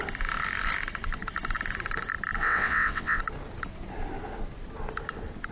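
Fishing reel ticking rapidly for about three and a half seconds while a big fish is being played on the line, then only a few scattered ticks.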